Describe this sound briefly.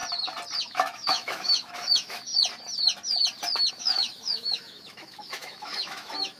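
A young animal peeps continuously.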